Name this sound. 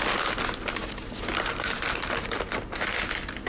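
paper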